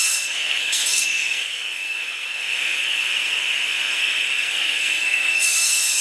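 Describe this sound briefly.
Table saw running at a steady high whine, its carbide-tipped combination blade cutting 1/8-inch acrylic sheet pushed through on a cross-cut sled.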